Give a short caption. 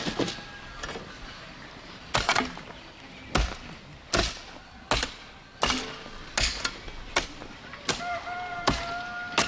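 Wood being chopped with a blade.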